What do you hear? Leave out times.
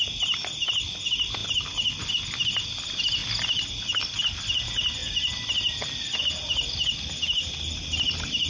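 Night crickets chirping in quick clusters of short pulses over a steady high drone of insects, with a low wind rumble underneath.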